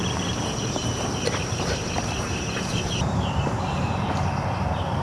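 Insects chirping in the trees in rapid rhythmic pulses over a steady high whine; the whine stops about three seconds in. Footsteps on dirt and camera handling noise sit underneath.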